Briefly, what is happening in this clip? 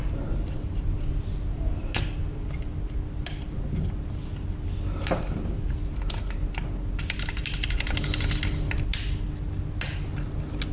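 Small clicks and taps of hard plastic parts being handled and fitted on a Mercedes COMAND controller unit.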